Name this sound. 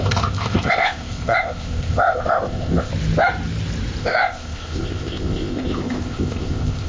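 dog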